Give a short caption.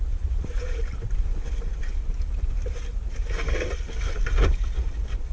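Steady low wind rumble on the microphone aboard a small wooden outrigger fishing boat, with scattered knocks and scrapes of gear being handled against the hull.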